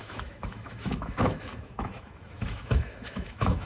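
A football being kicked and trapped on a grass lawn: several dull thuds, the loudest about one and a half seconds in and again near the end, with footsteps on the grass in between.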